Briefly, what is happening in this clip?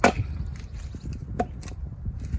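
Hatchet chopping into a cedar slab, knocking out the blocks left between chainsaw kerfs.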